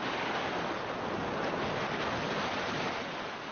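Surf washing onto a beach: a steady rush of breaking waves that fades out near the end.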